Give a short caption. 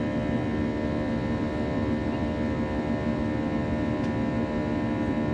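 A Boeing 737-800's CFM56-7B turbofans at climb thrust, heard inside the cabin. They make a steady drone of many stacked tones.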